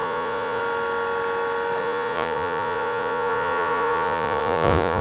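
Solectrac e25 electric tractor's drive motor humming steadily with a fixed whine while the tractor strains against a chain in a load-cell pull test. A brief low rumble comes near the end.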